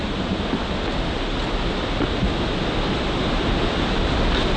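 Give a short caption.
Steady rush of falling water, growing gradually louder, with a few faint taps.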